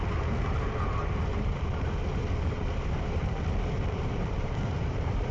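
Steady low rumble of a truck's engine and tyres on a wet highway, heard from inside the cab, with an even hiss of road spray over it.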